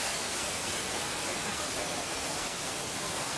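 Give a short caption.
Rain Oculus water vortex falling as a thick column from the skylight bowl into the pool below: a steady rush of falling and splashing water. Crowd chatter is faintly heard underneath.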